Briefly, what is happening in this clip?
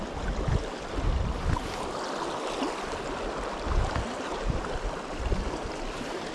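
Small, shallow mountain creek running over a gravel bed, a steady rushing babble, with a few brief low rumbles breaking through it.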